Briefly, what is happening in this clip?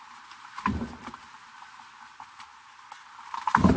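Electrical cables rustling and clicking as they are pulled and worked into a breaker panel.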